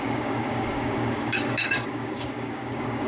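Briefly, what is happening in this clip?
Metal spoon clinking and scraping against a metal pot of milk as it is stirred: scattered sharp clinks.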